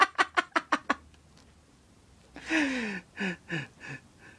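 A man laughing hard: a quick string of 'ha' bursts that stops about a second in, then after a pause a second laugh that falls in pitch and trails off into fainter, shorter breaths.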